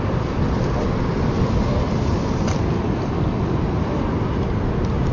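Steady low rumble of outdoor ambience on an ocean fishing pier, with one faint click about two and a half seconds in.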